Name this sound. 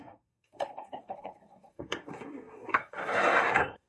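metal parts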